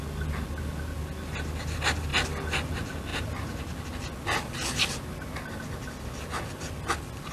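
Pen nib scratching on paper in a series of short, faint strokes as a signature is written, over a low steady hum in the first half.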